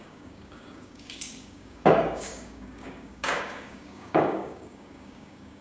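Drinking glasses being set down on a wooden tabletop: three sharp knocks, each with a short fading ring, with a lighter tap just before them.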